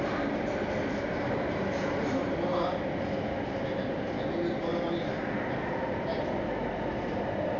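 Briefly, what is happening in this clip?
Singapore MRT electric train heard from inside the car running through a tunnel: a steady rumble of wheels on rail with motor whine.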